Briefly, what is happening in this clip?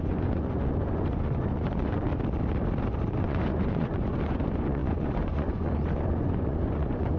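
Motorcycle riding at road speed: heavy wind noise on the action camera's microphone over the steady running of the engine.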